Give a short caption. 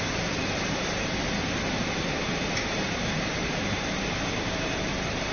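Steady din of mineral-separating plant machinery running, its motors, feeders and separators blending into one even mechanical noise, with a constant high-pitched whine over it.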